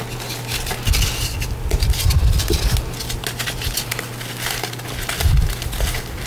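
Hands crushing and crumbling pieces of gym chalk in a tub of chalk powder: a run of fine crunches and crackles, with dull thumps as the fingers press into the powder, the heaviest about five and a half seconds in.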